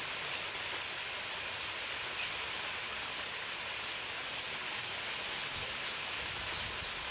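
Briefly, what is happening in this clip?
Steady rushing of running water, unbroken throughout, with a loud steady high-pitched hiss laid over it.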